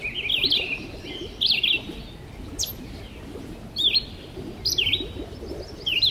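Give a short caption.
Bird chirping steadily.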